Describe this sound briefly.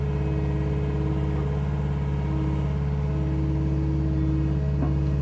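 Cat 262D skid steer's diesel engine running steadily while working a log splitter, with a higher tone that comes and goes over the engine hum.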